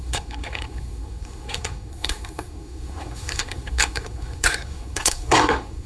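Light clicks and taps of hands pushing thumb screws through the plastic and metal frame of a child's conversion trike to free its surrounding arms, with a louder clatter of parts shortly before the end.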